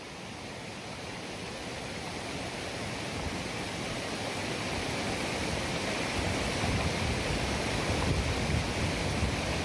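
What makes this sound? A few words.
stream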